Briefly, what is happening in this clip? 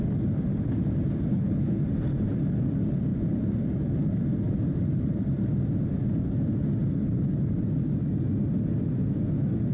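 Jet airliner's engines at takeoff power heard from inside the cabin: a loud, steady rumble through the takeoff roll and liftoff.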